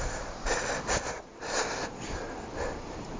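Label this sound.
breathing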